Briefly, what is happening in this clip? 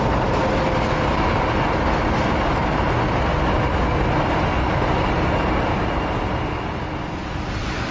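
A MAX light rail train pulling away from the station.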